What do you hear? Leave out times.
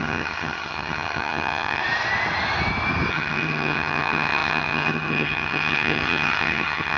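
Airbus A319-111's CFM56 jet engines spooling up to takeoff power.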